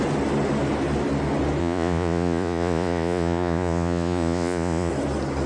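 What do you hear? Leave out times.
C-130J Super Hercules turboprop engines and six-bladed propellers running on the ground: a loud, steady drone.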